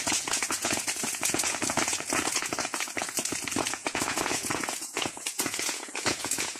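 A brush fire in dry grass and vegetation crackling and popping with rapid, irregular sharp cracks, thinning a little over the last couple of seconds.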